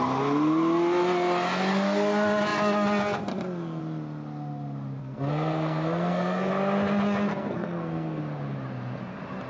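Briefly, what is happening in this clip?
A car's engine driven hard through an autocross course of cones, revving up and dropping back again and again as the driver accelerates, lifts and brakes. Tyres squeal in the tighter turns.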